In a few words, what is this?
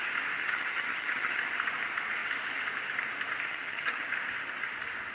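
applause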